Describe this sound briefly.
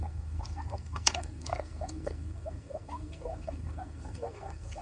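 Soft pecking, scratching and pattering of francolins feeding on seed, a dense run of small ticks with a few sharper taps, over a faint low hum.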